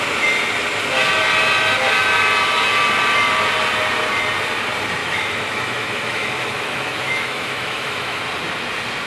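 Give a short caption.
HO-scale model train running past: a consist of model diesel locomotives and covered hopper cars making a steady running sound.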